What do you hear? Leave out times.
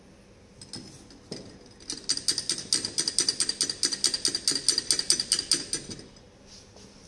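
Rapid clinking of glass in the titration beaker, as a glass rod stirs the solution and knocks against the beaker wall after a drop of titrant is added.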